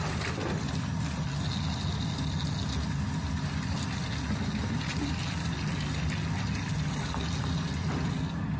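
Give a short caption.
Tap water running and splashing into a stainless steel sink as cooked noodles are rinsed and worked by hand in plastic colanders, with a few light knocks of the colanders.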